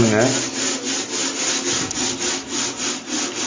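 Fish tank glass being scrubbed by hand, a fast, even rasping of about five strokes a second.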